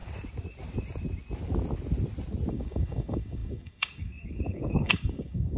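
Wind gusting over the microphone as an uneven low rumble, with two sharp clicks about a second apart near the end.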